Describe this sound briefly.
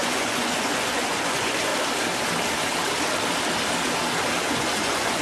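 Shallow creek trickling and splashing over rocks in a small cascade, a steady rush of running water.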